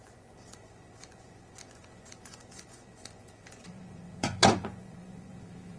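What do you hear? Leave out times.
Scissors snipping through a thin plastic mailer bag in faint, scattered clicks.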